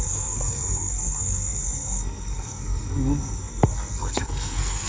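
Crickets trilling in a faint, steady night chorus. A sharp click about four seconds in.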